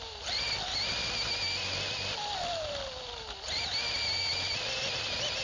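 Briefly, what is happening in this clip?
Engine of a winged dirt-track race car running hard lap after lap.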